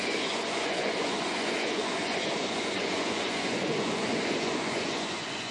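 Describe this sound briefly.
Southern Class 377 Electrostar electric multiple unit passing through the station, wheels running loudly on the rails.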